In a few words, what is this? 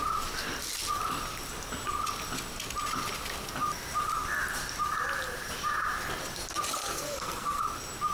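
bird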